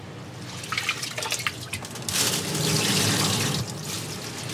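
Rice being washed by hand in a tub of water: sloshing and small splashes as a bowl scoops the wet grains, then, about two seconds in, a louder spell of water pouring with the rice into a plastic colander.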